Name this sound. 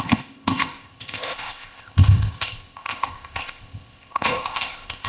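car stereo faceplate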